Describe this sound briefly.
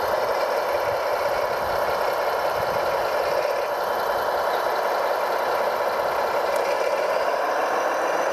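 Radio-controlled model wheel loader and truck during a chain tow: a steady engine-like drone.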